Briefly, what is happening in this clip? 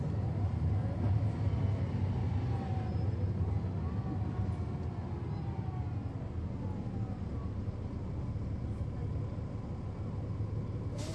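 The Cummins ISL9 inline-six diesel of a 2010 NABI 40-SFW transit bus running, heard from inside the cabin, its pitch rising and falling in several glides.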